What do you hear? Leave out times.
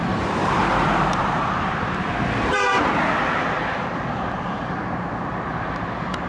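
Fire-rescue vehicle sirens sounding a wail, the pitch sweeping slowly down and up over and over.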